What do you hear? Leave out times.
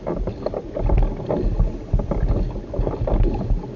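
Kayak being paddled hard: the paddle blades catch and splash into the water in a steady rhythm, alternating sides, over the rush of water along the hull.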